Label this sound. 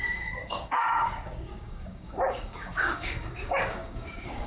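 puppy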